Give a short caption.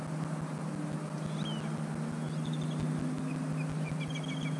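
Small birds calling.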